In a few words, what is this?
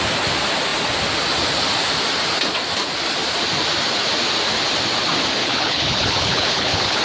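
rain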